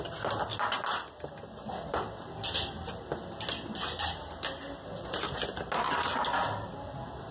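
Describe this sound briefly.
Irregular clicks, taps and metallic clinks of an angle grinder's gear head being taken apart by hand, its small metal parts knocking together.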